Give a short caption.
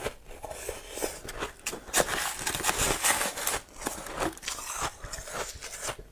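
Fluffy white ice being bitten and chewed by mouthfuls: a dense, continuous run of crunching.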